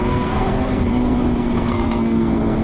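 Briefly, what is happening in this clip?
Sport motorcycle engine running at steady, slowly drifting revs.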